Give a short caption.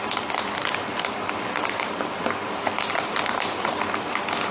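Scissors cutting into a plastic biscuit packet.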